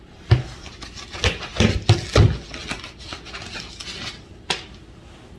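A dried bottle gourd and its dry stem handled and turned by hand: faint dry rustling and crackling with several sharp clicks, the loudest a little under one and a half seconds in, and one last click near the end.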